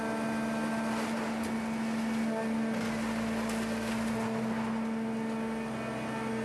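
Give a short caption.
Automatic continuous-feed scrap baler running: a steady machine hum made of several tones, one of which drops in and out as the press cycles, with scattered sharp knocks as compacted scrap is pushed through the bale chute.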